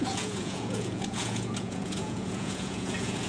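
Plastic packaging rustling and crinkling in irregular bursts as packaged goods are taken off a shelf and put into a shopping basket, over a steady low hum.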